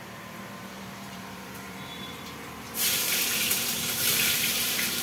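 Cumin seeds sizzling in hot oil in a pan: a loud, even sizzle starts suddenly about three seconds in, after a faint steady hum.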